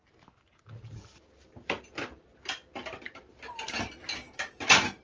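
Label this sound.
dishes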